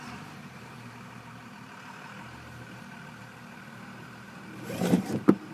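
Steady low hum inside a car; about four and a half seconds in, a short burst and a sharp click as the seatbelt webbing is let go and snaps back into its retractor.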